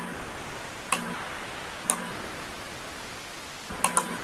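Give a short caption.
A few sharp computer-mouse clicks over near silence.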